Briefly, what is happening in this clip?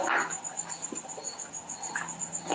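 Crickets chirping steadily in a fast, even pulse, faint and high-pitched.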